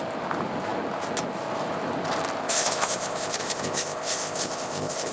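Train's diesel engine idling steadily with a constant hum. About two seconds in, a run of quick hissing scrapes starts up over it as the coupling is worked.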